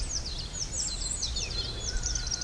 Tarnac, France - WLD 2014 GROIS CORBOU
stopping to listen to the common soundscape in the late afternoon of early spring… frogs, crows, birds, bumblebee, far away voices...